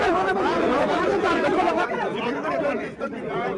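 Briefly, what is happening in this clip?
A crowd of men talking over one another: several voices at once, loud and continuous.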